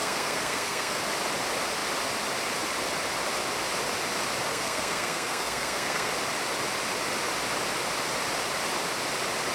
Fontaine de gauche à la place du Martroi, Orléans (45 - France)